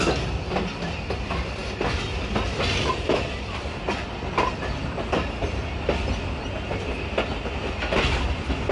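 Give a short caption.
Passenger train coaches running at speed, heard from an open door: a steady rumble of wheels on rail with irregular clicks and clatter as the wheels cross rail joints and points.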